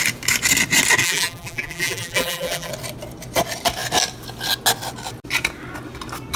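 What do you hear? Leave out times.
A thin knife scraping and rasping against the inside of a blanched geoduck's shell, with short clicks of blade on shell, as it cuts the muscles along the shell so the body comes away.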